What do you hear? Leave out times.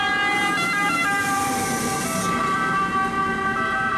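Two-tone sirens of two fire trucks, an Iveco Stralis engine and an Iveco EuroFire ladder truck, sounding continuously as they pass, with truck engines running beneath.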